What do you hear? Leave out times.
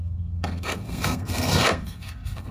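Metal putty knife scraping and spreading plastic wood filler over a painted wooden trailer floor, in a few strokes.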